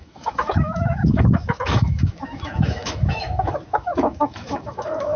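A flock of chickens clucking in short, overlapping calls as they peck at bulgur feed on the ground. The clucking starts after a moment of silence.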